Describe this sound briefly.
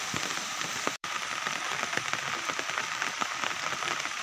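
Steady rain falling, a dense, irregular patter of drops over an even hiss.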